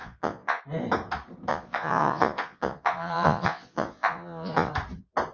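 Table-tennis ball clicking off paddles and a mini table in a quick rally, about three to four hits a second. Voices call out over the rally in the middle.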